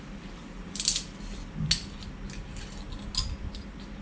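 Metal twist-off cap being worked off a glass bottle of soy milk, a handful of sharp clicks and clinks spread over a few seconds.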